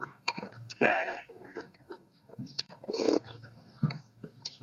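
Close-up eating sounds: noodle soup sipped and slurped off a spoon and chewed, heard through a clip-on microphone. There are two louder slurps, about a second in and around three seconds in, with wet mouth clicks and chewing between them.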